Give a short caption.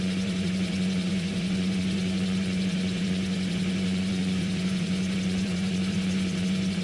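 MTO Sport autogyro in cruise, its engine and pusher propeller making a steady drone over the rush of airflow in the open cockpit.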